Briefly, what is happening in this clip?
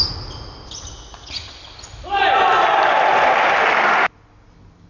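Table tennis rallies in a large hall: the ball clicking off paddles and table, each point ending in a spell of shouting and crowd noise. About five points follow one another, each cut off abruptly.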